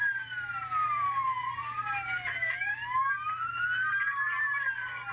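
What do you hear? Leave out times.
Police car sirens on wail, two of them out of step, each slowly rising and falling in pitch so that their sweeps cross, over a steady low hum.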